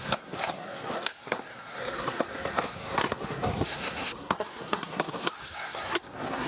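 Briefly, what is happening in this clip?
Skateboard wheels rolling on concrete, with many sharp clacks of the board popping, hitting ledges and landing tricks.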